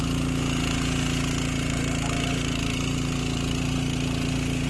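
Motorboat engine running steadily with an even, low drone.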